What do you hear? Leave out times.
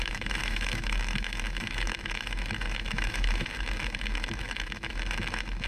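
Car driving on a rain-soaked road, heard from inside the cabin: a steady hiss of tyres on the wet surface over a low road rumble.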